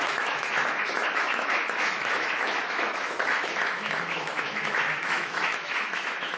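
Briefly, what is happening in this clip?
Audience applauding.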